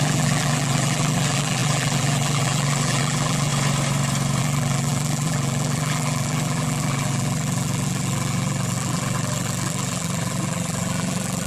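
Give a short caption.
Rapid Spezial single-axle motor mower running steadily under load while mowing grass.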